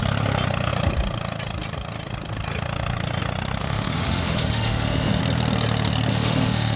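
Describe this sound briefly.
Tractor engine running steadily.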